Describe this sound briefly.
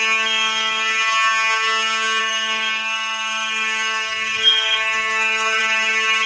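Fire alarm horns sounding together in general alarm after a smoke detector was set off.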